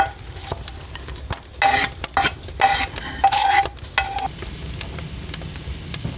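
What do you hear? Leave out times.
Knife chopping on a cutting board.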